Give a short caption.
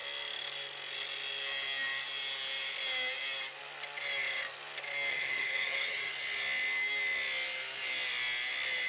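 Angle grinder with a grinding disc grinding the galvanized coating off steel grating: a steady high whine and hiss, with a few brief dips along the way.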